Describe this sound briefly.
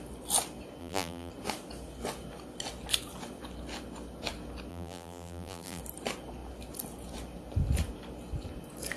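Close-up eating sounds.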